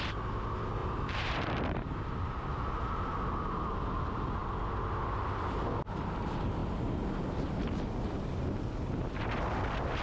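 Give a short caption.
Motorbike riding at speed: wind buffeting the microphone over the steady running of the engine.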